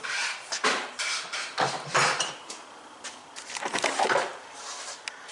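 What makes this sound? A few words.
shop vac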